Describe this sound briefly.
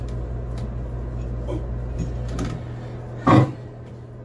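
Plastic sink drain trap parts being handled and pushed into the wall drain: scattered light clicks and taps.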